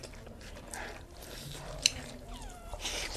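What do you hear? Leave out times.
A person chewing food close to the microphone: irregular wet mouth clicks and smacks throughout.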